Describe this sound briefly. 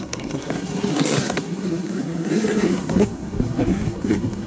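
Wind buffeting the microphone in a steady low rumble, over footsteps on a concrete ramp and scattered short knocks and clicks of a plastic tackle box and fishing gear being picked up and carried.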